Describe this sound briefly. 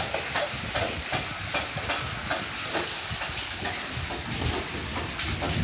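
Bullock-driven Persian wheel (rahat) turning: a steady run of clacking from its gearing and bucket chain, with short high squeaks now and then, over a continuous hiss of water spilling from the buckets.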